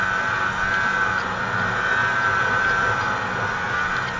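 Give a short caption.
Snowmobile engine running steadily while riding along a trail, its pitch wavering slightly up and down with the throttle.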